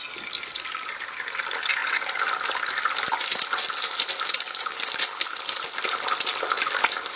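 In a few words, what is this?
frying egg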